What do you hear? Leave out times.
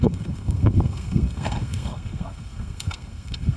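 Gunfire on a weapons range: occasional sharp shots, first over near quiet.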